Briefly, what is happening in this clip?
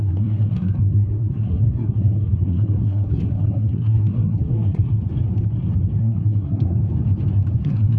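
Steady low engine and road rumble inside a small passenger minibus driving along a mountain road.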